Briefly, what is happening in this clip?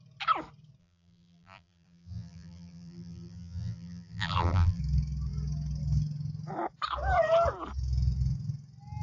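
Week-old puppies whimpering and squeaking in short, scattered cries.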